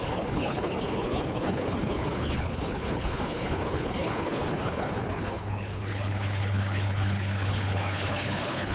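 A train of empty open freight wagons rattling and clattering past on the rails. About five seconds in this gives way to the steady low drone of an approaching Class 142 Pacer diesel railbus's engine.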